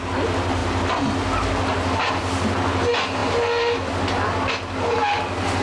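Food stall ambience: a steady low hum under background chatter, with a scattering of short clicks and knocks from utensils on the counter.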